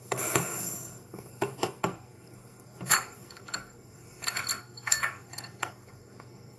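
Kitchen utensils clinking and scraping, a spoon against a mixing bowl. There is a short scrape about half a second in, then a string of separate light clinks.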